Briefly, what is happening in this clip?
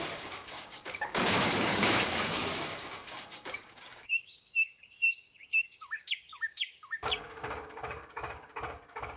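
Two bursts of loud rushing noise.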